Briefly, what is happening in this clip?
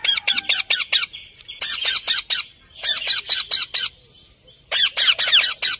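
Ring-necked parakeets squawking and screeching in quick, sweeping calls.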